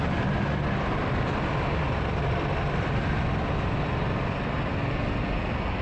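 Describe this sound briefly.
Steady low rumble of distant motor noise.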